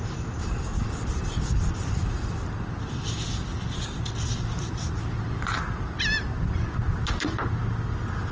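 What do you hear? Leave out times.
A bare hand rubbing polish over a plastic car headlight lens: faint swishing strokes over a steady low rumble.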